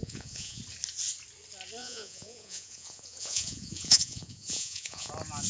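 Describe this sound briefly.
Voices calling out now and then.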